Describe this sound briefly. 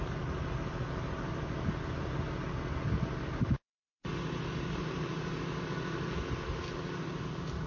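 Car engine running steadily, heard from inside the vehicle as a low, even hum.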